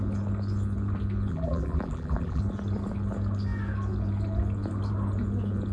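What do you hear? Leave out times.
Aquarium water trickling and dripping, with small scattered gurgles over a steady low hum.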